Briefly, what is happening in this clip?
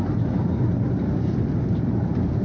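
Escalator running: a steady low mechanical hum and rumble with no change in pace, and an occasional faint click.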